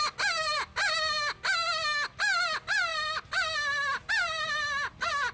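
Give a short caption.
Duel open-reed coyote howler predator call blown as a rabbit in distress.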